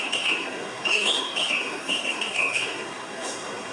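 Dry-erase marker squeaking on a whiteboard as figures are written: a quick run of short, high squeaks, one per pen stroke, with a brief pause about half a second in before a second run that stops around three seconds in.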